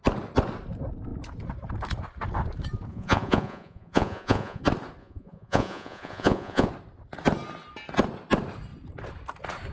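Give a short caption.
Semi-automatic pistol fired rapidly during a USPSA stage: dozens of shots, mostly in quick pairs and strings, broken by short pauses as the shooter moves between positions.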